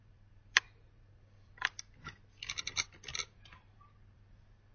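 Handling sounds: one sharp click about a second in, then a second or so of quick clicks and scratchy rasps.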